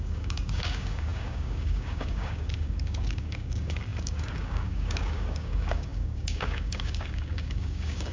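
Steady low rumble of room tone with a few faint clicks and rustles of small movements, the clearest about a second in and again late on.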